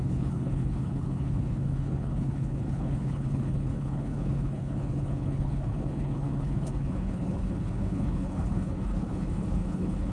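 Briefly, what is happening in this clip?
Semi truck's diesel engine and road noise heard inside the cab at highway speed.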